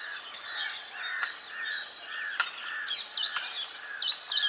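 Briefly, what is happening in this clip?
Several wild birds calling over a steady high-pitched insect drone.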